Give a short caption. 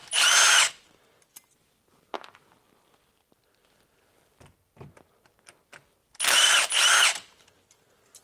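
Milwaukee M12 cordless 3/8-inch ratchet undoing a bolt on the seized A/C compressor's clutch.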